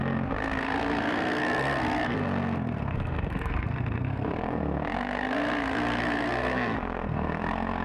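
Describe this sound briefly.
Suzuki DR-Z400S single-cylinder four-stroke dirt bike engine, big-bored to 440 and breathing through a full Yoshimura off-road exhaust, revving hard and dropping back again and again as it is ridden through the gears, with scattered short knocks.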